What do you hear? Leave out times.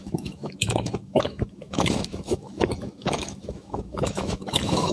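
Close-up eating sounds: a person biting into and chewing a piece of chili-coated food, with many irregular mouth clicks and smacks.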